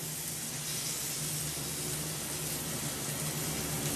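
Pork and chicken sizzling steadily on a Stone-Ware electric grill, with a steady low hum underneath.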